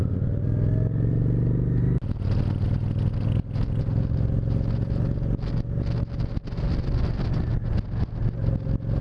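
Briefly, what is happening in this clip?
Cruiser motorcycle engine pulling away from a stop.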